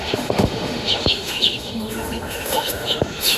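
Australorp chicks peeping, many short high chirps. Several sharp taps or clicks are scattered among them.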